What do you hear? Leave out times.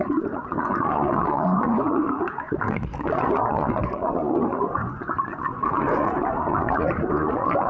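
Underwater sound picked up by a submerged camera: a constant rush and gurgle of water with low wavering tones and scattered clicks, ending in splashing as the camera breaks the surface.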